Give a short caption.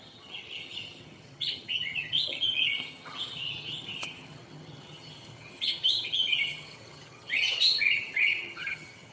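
Red-whiskered bulbul singing short, chirpy warbled phrases over and over.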